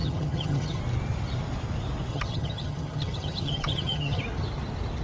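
Outdoor ambience with a steady low rumble and small birds chirping, broken by two sharp clicks about a second and a half apart; the sound cuts off abruptly near the end.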